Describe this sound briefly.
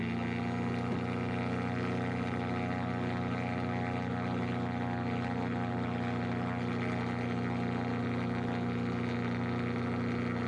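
ASG 32 Mi self-launching glider's two-stroke engine and pylon-mounted propeller, heard from the cockpit.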